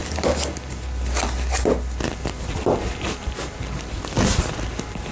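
Rummaging on and around a desk while searching for a notebook: a series of sharp knocks and clatters of objects being moved about, the loudest about one and a half seconds in.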